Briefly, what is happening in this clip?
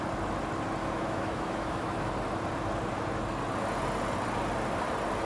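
Steady motor-vehicle noise with a constant engine hum and no distinct events.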